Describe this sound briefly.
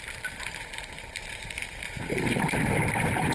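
Underwater recording.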